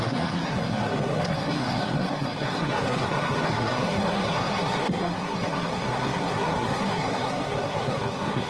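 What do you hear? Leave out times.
Piper PA-28 light aircraft's piston engine and propeller running steadily at low power, heard from inside the cockpit as the plane rolls along a grass runway after touchdown.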